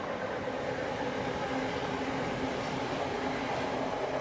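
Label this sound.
freight train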